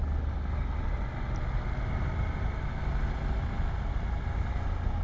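Motorcycle on the move, heard from a camera on the bike: a steady low rumble of engine and wind noise, with no change in pace.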